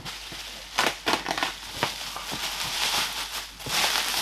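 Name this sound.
bubble wrap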